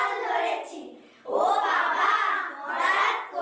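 A group of young girls reciting a Bengali poem in unison. The recitation runs in two phrases, with a short breath pause about a second in.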